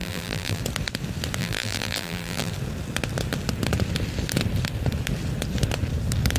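Wood fire crackling, with irregular sharp pops and ticks over a faint hiss.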